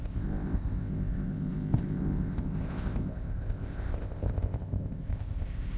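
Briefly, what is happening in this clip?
Big twin-cylinder adventure motorcycle riding a gravel track, its engine note rising and falling with the throttle, with wind buffeting the onboard camera's microphone.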